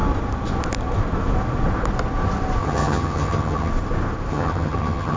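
Okinawa Urban Monorail car running, heard from inside the cabin: a steady low rumble with a faint steady whine and a few light clicks about one, two and three seconds in.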